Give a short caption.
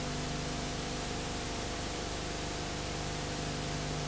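Steady hiss with a low electrical hum and no other sound, the blank soundtrack of a silent home-movie transfer; the hum drops out and returns a few times.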